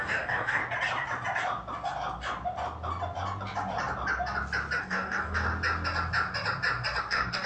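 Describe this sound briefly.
Female chukar partridge calling: a fast, unbroken series of repeated chuck notes.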